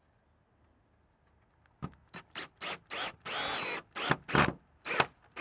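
Cordless drill fastening a bracket to a wooden fence post, starting about one and a half seconds in. It runs in a series of short trigger bursts with one longer run in the middle, where the motor pitch rises and falls.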